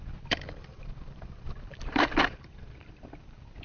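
River water splashing as hands move through it: a light splash about half a second in and a louder one about two seconds in, over a faint low rush.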